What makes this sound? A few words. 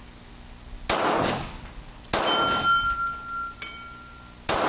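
pistol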